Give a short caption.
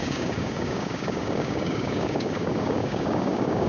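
Wind and road noise on the microphone while riding in a moving vehicle.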